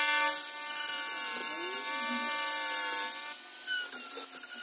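Small handheld rotary tool's motor starting up and running with a steady whine. Its pitch wavers slightly partway through and shifts again after about three and a half seconds as it works the plastic of the laptop hinge mount.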